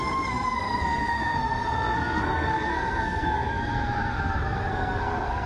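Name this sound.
siren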